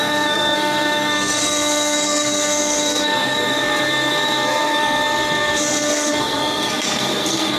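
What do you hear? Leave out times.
Steady hum of several pitches from a tilting melting furnace while it pours molten bronze into a mould, with patches of high hiss coming and going and a few light clicks.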